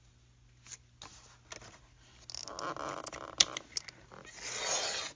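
Sliding paper trimmer's cutting head drawn along its rail, slicing through chipboard: two scraping passes, the first about three seconds in and the second near the end, with a sharp click between them.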